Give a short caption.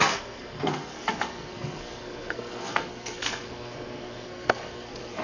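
Pens scratching on paper and small handling rustles at desks, in short bursts that come and go.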